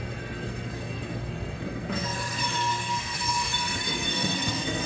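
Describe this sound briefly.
A freight train's cars (autoracks, covered hoppers and tank cars) rolling past with a steady rumble.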